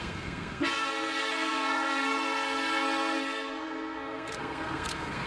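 Diesel train horn blowing one long steady chord, starting suddenly about a second in, sounding for a grade crossing as the train approaches. It breaks off briefly near the end and sounds again.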